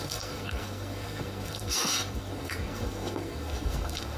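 A quick, loud snort through the nose about two seconds in, with faint clicks and rustles of handling around it.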